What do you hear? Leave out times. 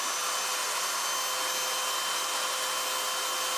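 Electric drill spinning a small pointed steel part of an ice axe while sandpaper is held against it by hand.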